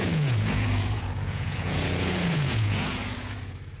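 Propeller aircraft engines passing low overhead, a loud roar that swells and fades, with the engine note falling twice as they go by.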